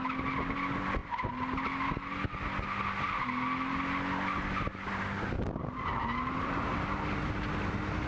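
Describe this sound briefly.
BMW E30's M20B27 straight-six engine revving up again and again while the car drifts.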